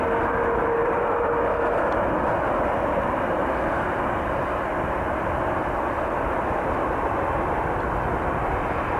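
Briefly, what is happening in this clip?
Airliner engines.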